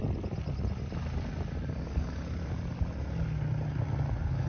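Small dirt bike engine running at low speed, a steady low hum that shifts a little in pitch about three and a half seconds in.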